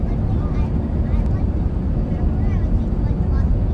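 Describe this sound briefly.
Jet airliner cabin noise in flight: a steady, deep rumble of engines and rushing air, heard from inside the cabin by a window seat.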